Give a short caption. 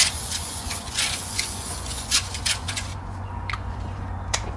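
Aerosol can of PB Blaster penetrating oil hissing in short bursts as it is sprayed onto seized engine rocker shafts.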